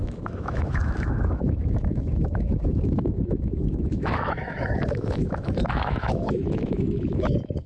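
Muddy water rushing and splashing under a rider sliding fast down an inflatable water slide, with wind buffeting the microphone. Near the end, a loud splash as the rider plunges into a muddy pool.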